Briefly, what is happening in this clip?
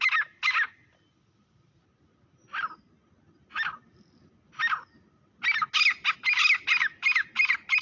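Grey francolin calling.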